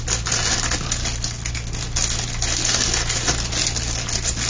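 Small clear plastic parts bag crinkling in quick, irregular crackles as it is handled and pulled open by hand.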